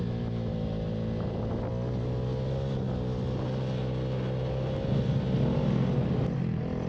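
Motorcycle engine running while riding, its pitch wavering up and down, louder for a moment about five seconds in.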